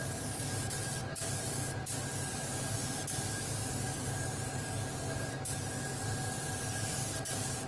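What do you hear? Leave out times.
Spray gun hissing steadily as it mists a thin coat of clear leather lacquer onto a leather seat, with a steady tone running through the hiss. The hiss cuts out briefly many times, and sharp clicks come about twenty times.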